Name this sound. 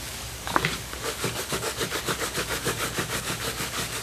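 crayon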